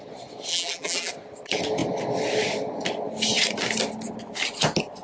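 Tarot cards being turned over and laid down on a wooden table: soft sliding swishes and a few sharp card snaps.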